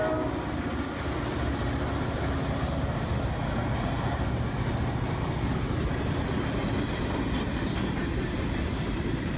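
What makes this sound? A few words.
freight train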